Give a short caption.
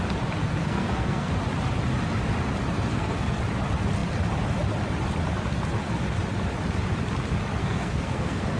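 Fountain jets spraying into a lake, giving a steady, even rushing of falling water over a low rumble.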